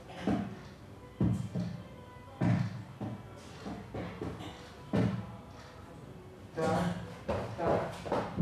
Poznan, Winiary district, apartament building at Bonin str - dentists waiting room
sounds of dentist's tools. conversation with the patient and with another patient over the phone. dental technician coming late. stream of popular radios station. in the waiting room, a bored little girl sigh and singing under her breath.